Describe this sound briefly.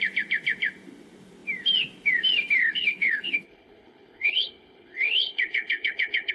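A songbird singing. Its phrases alternate between runs of quick down-slurred whistles and a rising note that leads into a fast, even trill, all over a faint steady hum.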